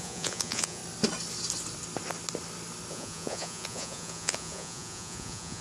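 Light scattered clicks and rustles over a steady low hum: handling noise as the camera is moved around a car's engine bay, with the engine not running.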